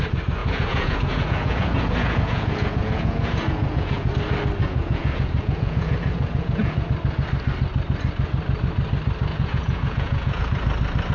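Royal Enfield motorcycle riding at a steady cruise: an even, rapid low pulsing from the engine and exhaust, with road and wind noise over it.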